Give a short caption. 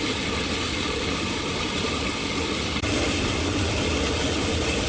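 Band saw running steadily as its blade cuts through a thick pine board.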